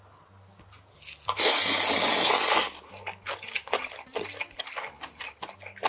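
A loud, wet slurp of cold spicy noodles lasting about a second, followed by a run of moist chewing and lip-smacking clicks.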